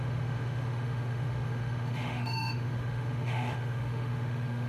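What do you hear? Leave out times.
Steady hum of an IBM PC XT's power supply and fan.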